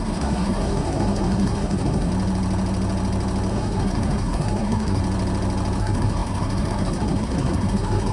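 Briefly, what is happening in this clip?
Washing machine humming.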